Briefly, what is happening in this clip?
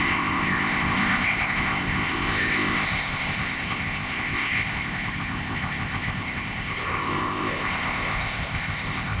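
A vehicle's engine running while riding along.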